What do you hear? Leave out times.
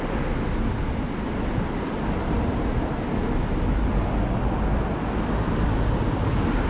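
Steady low rumble and hiss of a car in slow city traffic, with no distinct events standing out.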